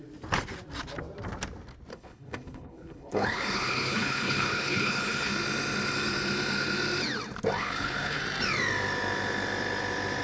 Köln - office, shredder
shreddering of accidentally printed computer security related paper copies.